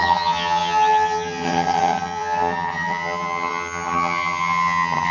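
Fire engine siren wailing: one loud tone that falls slowly in pitch, rises again and levels off, then cuts off abruptly near the end.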